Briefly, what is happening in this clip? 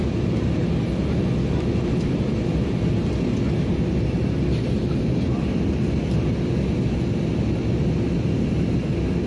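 Passenger airliner cabin in flight: steady low engine and airflow noise.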